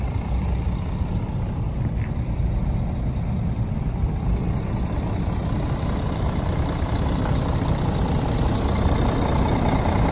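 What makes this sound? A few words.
truck engine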